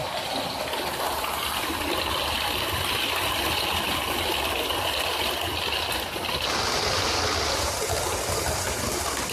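Model train running past at track level: the steady rushing rumble of its wheels on the rails and its motor, growing as it nears, with a loud rush lasting about a second as the coaches pass closest.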